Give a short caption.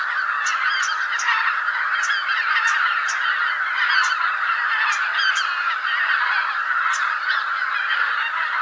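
A large flock of greater white-fronted geese calling continuously, many voices overlapping in a busy honking chorus as they gather at their roost.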